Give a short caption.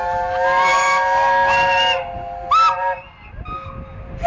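Steam whistles on a line of traction engines and steam rollers blowing together, making a chord of several pitches with individual blasts cutting in and out.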